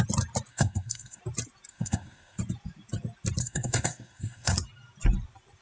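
Irregular typing and clicking on a computer keyboard, with one louder click about three-quarters of the way through.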